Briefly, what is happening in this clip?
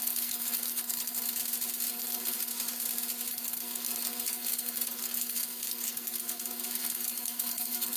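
Stick (shielded metal arc) welding: the electrode's arc crackling and sizzling continuously over a steady hum, played back at double speed.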